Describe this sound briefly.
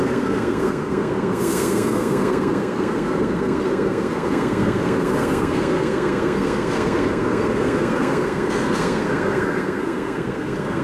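R32 subway train pulling out of an underground station from a stop and running past on the platform track: a continuous loud rumble of wheels and motors, with steady motor tones early on and scattered clicks of wheels over rail joints.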